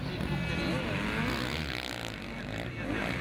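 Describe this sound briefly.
Four-stroke 250 cc motocross bike engines racing, their revs rising and falling over and over as the riders accelerate, shift and back off through the turns.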